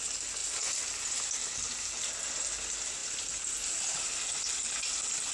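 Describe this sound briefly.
Panko-coated croquettes frying in a pan of hot oil: a steady, faint sizzle with a few short crackles.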